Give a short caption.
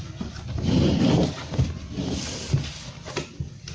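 Cardboard laptop box being handled and opened: a few light knocks and taps.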